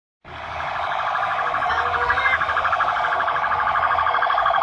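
Emergency siren sounding in a fast, rapidly pulsing warble, cutting in abruptly about half a second in and running loud and steady.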